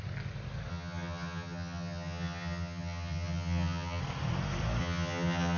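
Side-by-side off-road vehicle's engine running and growing steadily louder, its pitch swelling and falling repeatedly in the second half as the throttle is worked over the obstacle.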